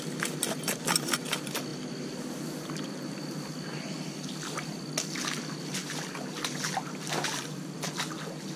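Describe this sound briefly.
Shallow creek water trickling steadily over gravel, with scattered sharp crunches and clicks from handling gear and footsteps on the wet gravel bank.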